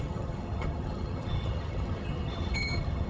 St. Richmond, CA, USA - Street Daily
I'm having the microphone pointed at the street and recorded some daily street sounds of the neighborhood.